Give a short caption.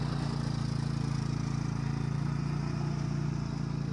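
Small engine of a side-by-side utility vehicle running steadily, slowly fading as it pulls away down a gravel trail.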